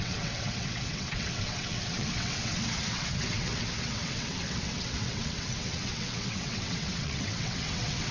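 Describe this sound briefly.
Heavy downpour pelting a vehicle's windows and body, heard from inside, over the low steady hum of its engine.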